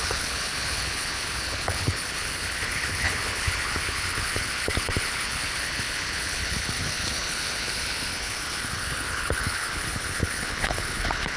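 Steady rush of the Uchan-Su waterfall, with a few short sharp clicks scattered through it.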